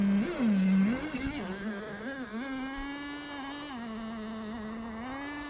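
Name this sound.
nitro engine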